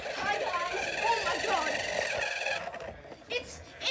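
Small electric motor of a homemade toy truck whining steadily as it drives, with indistinct voices over it; the whine eases off near the end.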